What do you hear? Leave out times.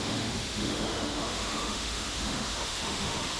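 High-pressure rinse wand at a self-serve car wash spraying water onto a car's wheel, wheel well and front bumper: a steady, loud hiss of spray.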